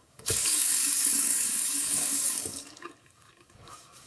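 Bathroom sink tap turned on, water running into the basin for about two seconds, then shut off, with a faint steady tone under the flow.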